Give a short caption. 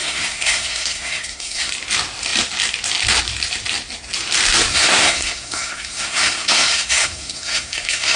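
Plastic poly mailer bag crinkling as it is handled and torn open by hand.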